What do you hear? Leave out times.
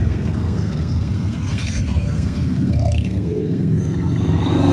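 A column of big touring motorcycles riding past one after another, their engines rumbling steadily.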